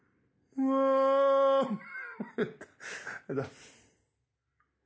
Old mans scream